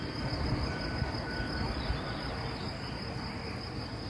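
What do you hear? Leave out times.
Insects chirring steadily at a high pitch.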